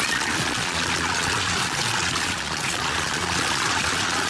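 Steady rush of running water with a faint low hum underneath.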